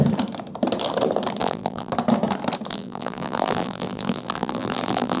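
Baking parchment crinkling and crackling as it is peeled off the underside of a baked sponge sheet. The run of papery crackles starts about half a second in and keeps going until just before the end.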